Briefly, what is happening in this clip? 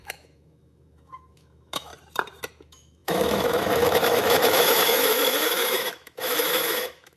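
A few light clicks and knocks.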